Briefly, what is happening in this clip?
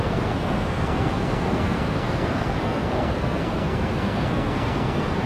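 Fast river water rushing over rocky cascades close by: a steady, even rush of water.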